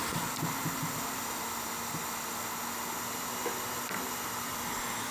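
Steady workroom hum and hiss, with a low steady tone and a few light clicks and taps, the sharpest about four seconds in.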